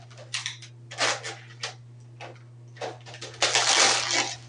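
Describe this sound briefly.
Cardboard box and plastic packaging being handled and torn open in irregular rustling bursts as a slim round LED panel light is unpacked. A faint low steady hum runs underneath.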